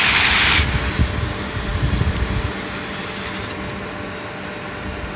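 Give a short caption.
High-pressure water jet spraying onto LED floodlights and wet asphalt in an IP66 powerful-water-jet test: a loud steady hiss with a machine drone underneath.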